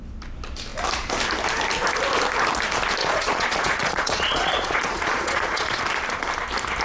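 Audience applauding, starting up about half a second in and holding steady, with a brief shout from the audience about four and a half seconds in.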